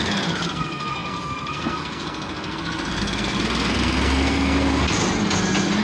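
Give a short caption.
Peterbilt 320 garbage truck with an Amrep automated side-loader body, its engine revving up and down over and over while the hydraulic arm lifts and dumps curbside carts.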